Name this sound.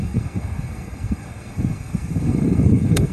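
golf club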